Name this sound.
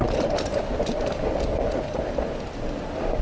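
wind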